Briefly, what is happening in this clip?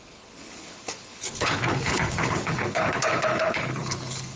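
Metal tools and parts being handled on a steel-mesh workbench.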